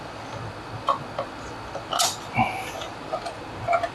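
A knife blade scraping along the edges of a 3D-printed PLA insert to trim off sharp edges: a scatter of faint, irregular clicks and short scrapes, the loudest about one and a half seconds in.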